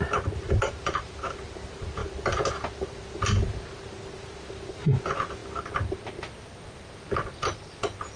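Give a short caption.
Light, irregular metallic clicks and taps of small 2BA spanners on the nut and bolt of a transfer-box output shaft's oil thrower clamp, as the clamp is tightened by hand.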